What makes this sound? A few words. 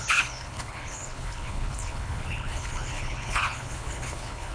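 grass and birds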